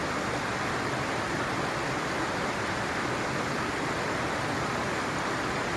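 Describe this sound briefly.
Steady, even rush of a shallow stream running over stones.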